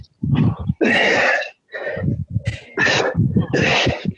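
Forceful, breathy exhalations and grunts from someone working hard through sit-ups, coming about once a second.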